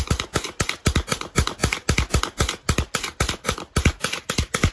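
Draco AK-pattern pistol fired in rapid succession, about five shots a second, some two dozen in all, stopping just before the end.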